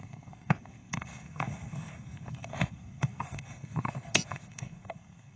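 Handling noise close to the microphone: irregular taps, clicks and rustling as leather motorcycle gear is moved about, with one sharp click about four seconds in.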